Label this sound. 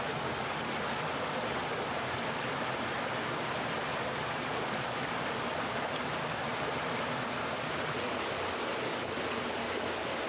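stream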